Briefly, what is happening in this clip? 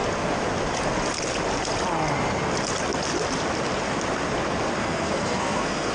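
Steady rush of river current over rocks.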